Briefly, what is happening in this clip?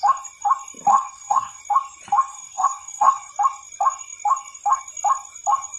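A night animal calling.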